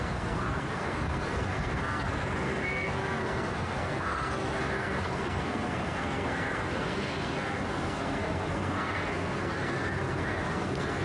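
Open-air waterside ambience: wind on the microphone over a low, steady drone, with short bird calls several times.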